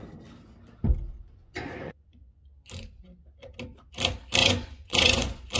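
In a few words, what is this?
hammer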